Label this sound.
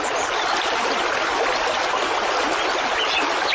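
bird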